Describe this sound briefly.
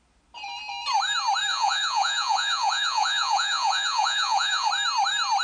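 Several NOAA weather radio receivers sounding their alert alarms together for a Required Weekly Test.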